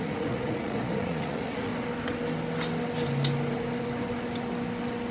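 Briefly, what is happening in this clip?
Small submersible water-fountain pump humming steadily as it pushes water up into a clear plastic ornament globe, filling it.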